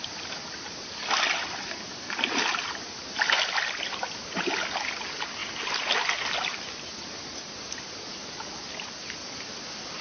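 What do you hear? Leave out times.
Hands splashing and sloshing in shallow, muddy water, in irregular bursts with quieter gaps between.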